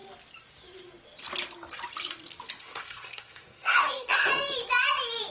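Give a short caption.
Bath water splashing and dripping as a baby is washed by hand in an infant bath seat.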